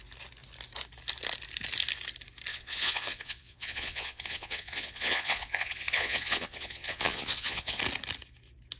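Foil wrapper of a trading-card pack crinkling and tearing as it is ripped open and peeled off the cards: a dense run of crackles, with a brief lull near the end.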